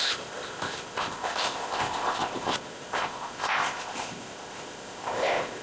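A person moving about quietly indoors: faint rustles, shuffles and light knocks, the loudest a little past halfway.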